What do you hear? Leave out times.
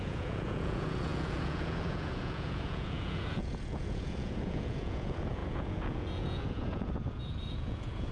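Motor scooter being ridden through city traffic: steady engine, wind and road noise at speed.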